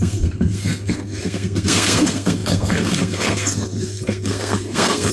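Irish Terrier puppies scrambling over and through a nylon cat tunnel: faint rustling of the fabric and pattering of paws in irregular bursts, with a short knock near the end.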